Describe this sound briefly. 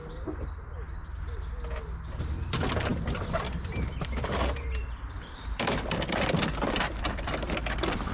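Knocks and clatters as a STIHL RMA 443 C battery lawn mower is lifted out of a van.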